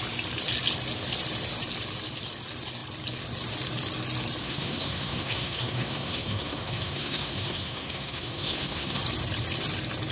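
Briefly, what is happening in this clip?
Breaded chicken fillets shallow-frying in hot ghee: a steady sizzle with fine crackles. The bubbling shows the chicken still holds water that has yet to cook out.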